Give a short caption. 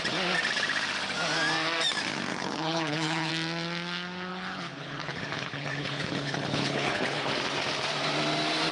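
Rally cars, among them Mitsubishi Lancer Evolutions and a BMW 1 Series, accelerating hard past one after another. Each engine note climbs, drops at a gear change and climbs again through the gears.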